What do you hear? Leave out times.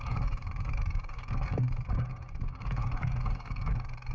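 Wind buffeting a GoPro microphone over the rumble and rattle of a bicycle riding a rough dirt road.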